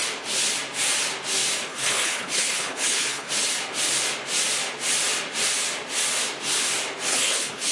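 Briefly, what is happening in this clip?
Hand sanding of body filler on a 1972 Ford truck's steel inner box side.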